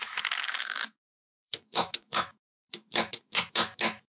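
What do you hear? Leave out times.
Small magnetic balls clicking together.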